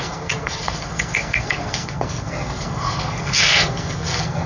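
A few sharp clicks in the first two seconds, then a short, breathy snuffle about three and a half seconds in as an American Bully sniffs right at the microphone.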